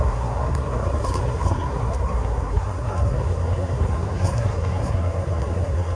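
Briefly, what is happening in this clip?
Steady low rumble of a semi truck's engine and road noise, heard inside the cab while driving at highway speed.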